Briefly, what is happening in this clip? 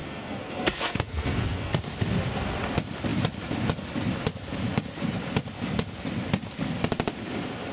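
Aerial firework shells bursting in quick, continuous succession: a dense barrage of sharp bangs over a steady rumble.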